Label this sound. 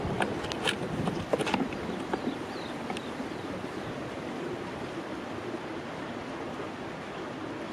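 ambient noise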